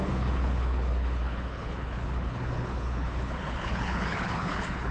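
Road traffic on a street: vehicles running and passing, with a steady low rumble underneath and a rising hiss of a vehicle going by near the end.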